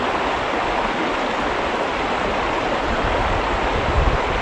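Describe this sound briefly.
Steady rush of flowing water in a small stream.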